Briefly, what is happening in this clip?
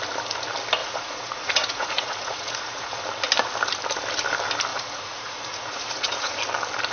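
Potato sticks parboiling in a stainless steel pot of salted water at a rolling boil: a steady bubbling with many small pops. A spatula stirs the sticks in the pot, with a few sharper clicks.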